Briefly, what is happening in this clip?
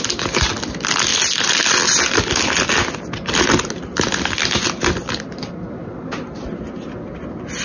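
A Magic: The Gathering Core Set 2020 pack's foil-lined wrapper being torn open and crinkled by hand.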